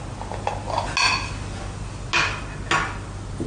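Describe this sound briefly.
A spoon scraping and knocking against a stainless steel mixing bowl as soft herb butter is stirred, in a handful of separate strokes.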